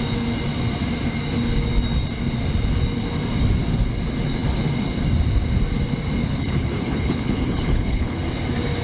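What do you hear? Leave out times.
Container freight wagons of a long goods train rolling past: a steady, loud rumble of wheels on the rails.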